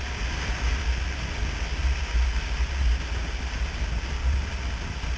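Wind rushing over the microphone of a motorcycle at riding speed: a steady, uneven low rumble with a hiss of road and air noise on top.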